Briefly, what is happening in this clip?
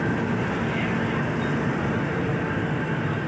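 Alsthom diesel-electric locomotive running steadily with a steady whine as it hauls a passenger train slowly past.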